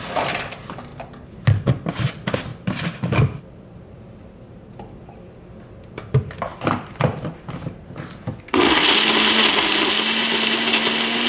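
Ninja personal blender running for about three seconds, a steady motor whir blending a berry and protein smoothie, starting about eight and a half seconds in and cutting off sharply near the end. Before it, berries rattle into the plastic blender cup as they are poured from a bag, and a scoop knocks a few times.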